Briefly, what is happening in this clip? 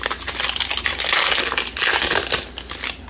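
A Magic.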